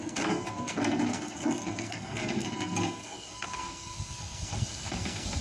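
Radio-controlled model snowblower driving and turning, its small motor and gears whirring with irregular clicks and rattles. The loudest click comes about half a second in.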